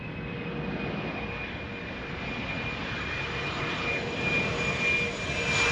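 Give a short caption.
Fokker 70 jet airliner on landing approach, its two rear-mounted Rolls-Royce Tay turbofans whining over a jet rush.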